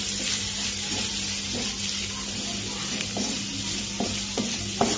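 Onion and spice masala sizzling in an aluminium kadai while a wooden spatula stirs it, with repeated scrapes and taps of the spatula against the pan.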